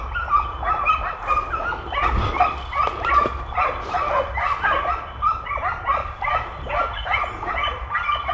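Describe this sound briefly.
A pack of hunting dogs barking and yelping continuously, many short overlapping calls, as they bay on a wild boar in thick brush.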